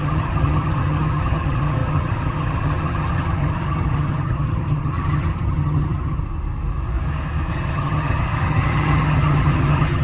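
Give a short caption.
Steady rumble of wind buffeting the camera microphone and wheels rolling over asphalt at downhill speed.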